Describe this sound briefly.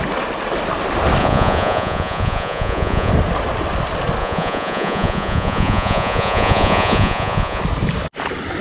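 Wind buffeting the microphone over the steady wash of sea surf, with uneven low gusts.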